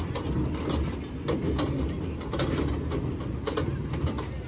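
Kiddie ride of spinning bug-shaped cars running: a steady low rumble from the turning ride, with irregular clicks and clunks from its mechanism.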